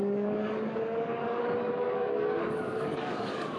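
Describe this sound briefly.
Super Formula race cars' 2.0-litre turbocharged four-cylinder engines running on track, several at once, their overlapping engine notes slowly rising and falling as the cars go by.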